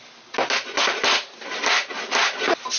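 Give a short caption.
Tongue-and-groove cherry flooring boards being pounded together on a plywood tabletop.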